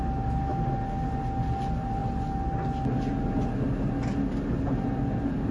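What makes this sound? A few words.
machine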